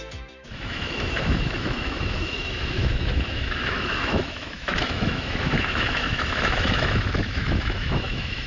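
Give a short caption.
Riding noise from a mountain bike descending a dusty dirt trail: wind buffeting the camera microphone with a low rumble, over the rolling rush of knobby tyres on loose dirt. Occasional sharp knocks and rattles come as the bike goes over bumps.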